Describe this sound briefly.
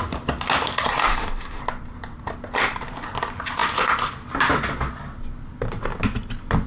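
Hockey card packs and card boxes being torn open and handled: irregular tearing and crinkling of wrappers and cardboard rustles, with sharp clicks and taps scattered throughout.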